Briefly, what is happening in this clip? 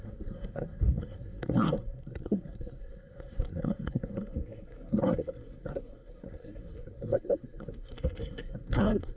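Muffled underwater sound through an action camera's waterproof housing: low rumbling water movement with scattered knocks and clicks.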